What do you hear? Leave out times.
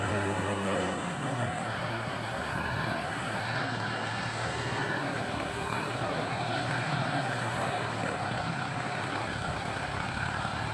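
Farm tractor's diesel engine running steadily while pulling a rotary tiller through a flooded paddy.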